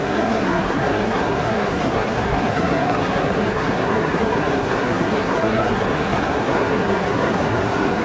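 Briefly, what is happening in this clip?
Steady cockpit noise of a Boeing 707 in flight during aerial refueling: an even rush of airflow and engine drone with several constant hum tones, unchanging throughout.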